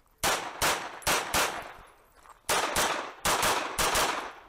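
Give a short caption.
Tanfoglio Stock 2 pistol firing in fast strings of shots, with short pauses between the strings.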